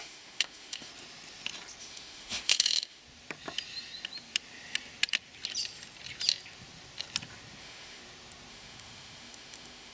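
Small clicks, taps and light scrapes of a screwdriver and cable being worked into a screw terminal block on a circuit board, with a louder rattle of clicks about two and a half seconds in.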